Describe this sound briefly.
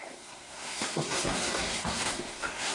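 Bedding, pillows and blankets rustling with soft bumps and scuffs as a child crawls onto them and lies down.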